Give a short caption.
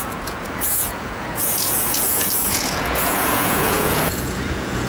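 Aerosol spray-paint can hissing in short bursts onto a wall stencil.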